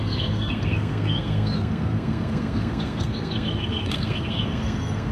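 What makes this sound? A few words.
bird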